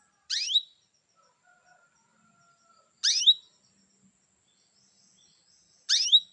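Female canary calling: three short chirps about three seconds apart, each sweeping sharply upward in pitch.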